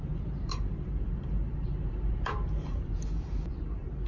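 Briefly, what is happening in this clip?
Small plastic star spoke beads being snapped onto a bicycle wheel's spokes, giving three sharp clicks.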